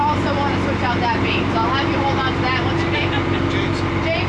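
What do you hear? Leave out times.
Lobster boat's engine running steadily under a person talking.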